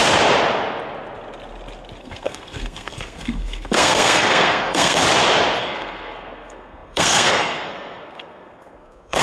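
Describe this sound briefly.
Six gunshots, each trailing off in a long echo.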